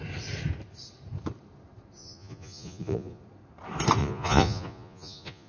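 Handling noise from a plunge router and its accessories: scattered clicks and rustles, with two louder sharp metal clinks a little after three and a half seconds in. The motor is not running.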